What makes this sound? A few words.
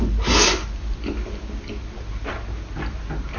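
noodle slurping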